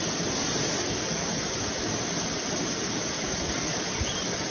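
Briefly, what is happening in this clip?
Steady outdoor background hiss with no distinct events, brightest in a high band, over a light fluttering low rumble.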